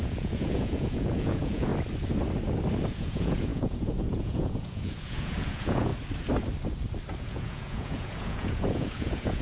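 Wind rumbling unevenly on the microphone aboard a sailboat under sail with its engine off, with water washing along the hull.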